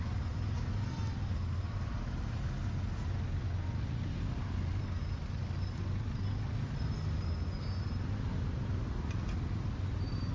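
Street ambience: a steady low rumble of road traffic, with faint high squeaks or tones near the end.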